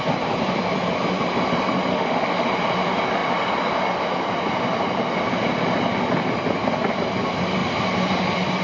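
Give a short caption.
Class 59 diesel locomotive drawing near.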